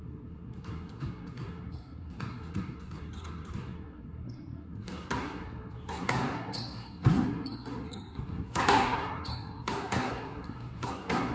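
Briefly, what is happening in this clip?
Squash rally.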